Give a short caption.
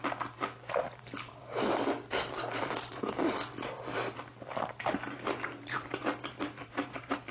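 Close-miked chewing and wet mouth sounds of a person eating Chapagetti, black-bean-sauce instant noodles, many small smacks and clicks.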